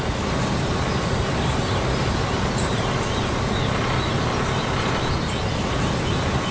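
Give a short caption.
Outdoor background noise with a steady low rumble.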